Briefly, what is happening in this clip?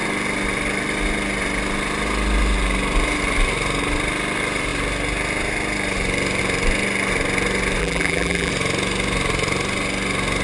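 Walk-behind gas lawn mower's small engine running steadily under load while cutting grass, with a few brief sharp ticks over the drone.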